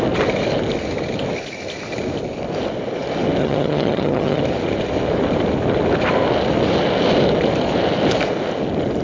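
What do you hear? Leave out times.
Skis hissing and scraping through off-piste snow on a fast descent.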